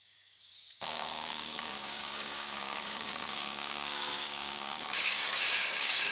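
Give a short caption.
A few faint clicks of handling.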